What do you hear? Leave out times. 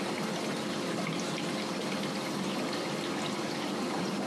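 Reef aquarium water running and trickling steadily, with a low steady hum underneath.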